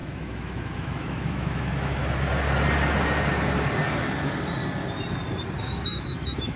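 A motor vehicle passing close by on the street, its engine and tyre noise building to a peak about two and a half seconds in, then fading.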